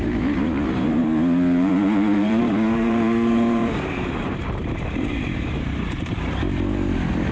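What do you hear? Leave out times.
Motocross motorcycle engine under hard riding, revving up through the gears in repeated climbing pulls, each rise dropping back as it shifts or the throttle is closed.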